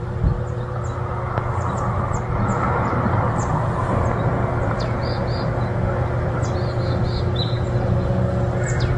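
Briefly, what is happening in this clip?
Outdoor ambience of wild birds chirping.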